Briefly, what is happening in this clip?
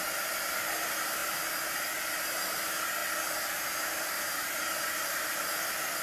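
Heat embossing wand blowing a steady hiss with a faint hum under it, passed over wet acrylic paint to burst the air bubbles.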